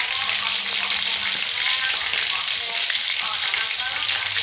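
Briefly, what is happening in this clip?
Pieces of mouse meat frying in hot oil in a steel wok: a steady sizzle with fine crackling.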